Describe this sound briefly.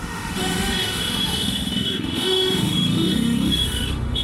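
Road traffic: motor vehicle engines running, their pitch rising and falling.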